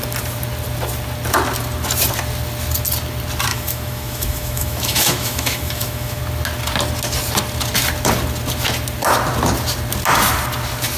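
Scattered light clicks and knocks of a plastic wheel-well liner being fitted and its plastic push-pin clips pressed in, with two sharper snaps about eight and a half and nine and a half seconds in. A steady low hum lies under it.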